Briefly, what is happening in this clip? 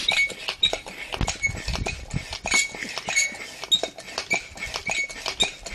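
Foot pump being worked in steady strokes to inflate a 12-inch wheel's inner tube that is bulging out of its tyre.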